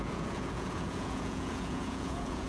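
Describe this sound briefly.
New Holland combine harvester running, its engine and machinery making a loud, steady drone.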